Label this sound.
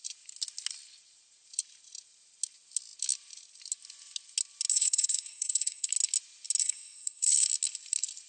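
rag rubbing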